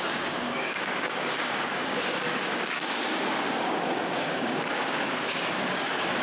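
Ice hockey play: skate blades scraping across the ice under several sharp clacks of sticks and puck, over a murmur of voices.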